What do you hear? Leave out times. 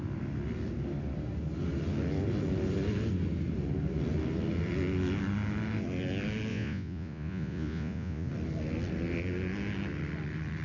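Several MX2 motocross dirt bikes racing on a dirt track, their engines revving up and dropping back again and again, overlapping as riders come and go through the corners and jumps.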